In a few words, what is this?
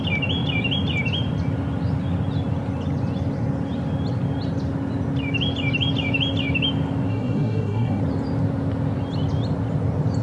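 bird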